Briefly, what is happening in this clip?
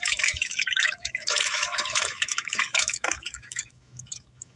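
Water splashing and dripping in a pot crowded with live climbing perch (koi fish) as a hand grabs among the wriggling fish.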